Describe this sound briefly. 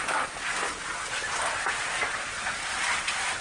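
Caving oversuit and gear scraping and rubbing against rock as a caver squeezes through a tight passage, with irregular sharp knocks and clicks.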